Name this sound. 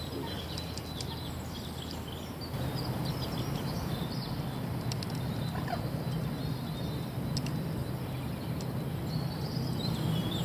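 birds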